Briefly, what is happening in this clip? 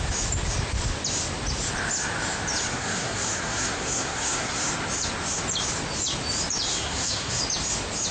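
Countryside ambience of insects and birds.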